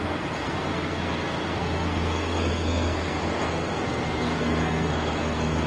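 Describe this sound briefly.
Bombardier Dash 8 Q300 twin turboprop at takeoff power as it lifts off and climbs away: a steady low propeller and engine drone under a broad rushing noise.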